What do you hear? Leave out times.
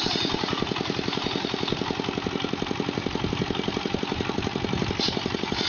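Small single-cylinder diesel engine running a motorized rice thresher with a steady, fast pulse.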